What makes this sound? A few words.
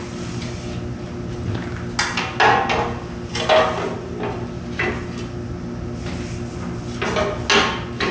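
tools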